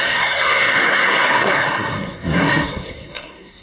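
A horse whinnying loudly: one long neigh that builds, is loudest between about one and two seconds in, then fades, followed by a shorter, quieter sound.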